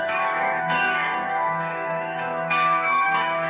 Андропова пр-т, строение, Москва, Россия - Russian instrument Bilo
Russian instrument "Bilo" (flat bells). The recording was made in the park "Kolomenskoye" on June 22, 2014.
Москва, ЦФО, РФ